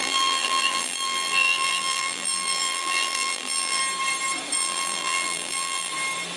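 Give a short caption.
CNC router spindle running with a steady high-pitched whine while its bit carves a relief pattern into a wooden board, with brief small chirps as the cutter bites.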